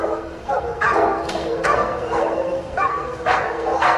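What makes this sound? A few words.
dog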